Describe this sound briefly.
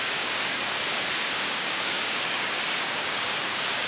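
Steady, even hiss like static, unchanging in level, with no engine, wind gusts or water sounds standing out.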